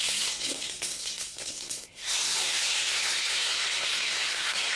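Whole spices crackling in hot oil in an aluminium kadai, sharp pops over a sizzle. About two seconds in, after a brief dip, a louder steady frying hiss takes over.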